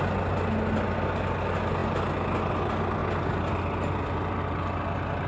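Audi A8 quattro's 4.2 V8 engine running steadily under heavy load as its wheels spin on icy slush, towing a semi-trailer truck, over a steady low engine hum.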